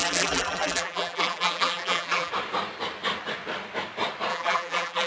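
Steam locomotive train: a steady rushing hiss at first, then, about half a second in, the locomotive chuffing in an even rhythm of about four exhaust beats a second.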